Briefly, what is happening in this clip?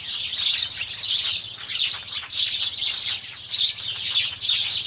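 A dense, continuous high chirping of many birds, with no pauses, over a faint low hum.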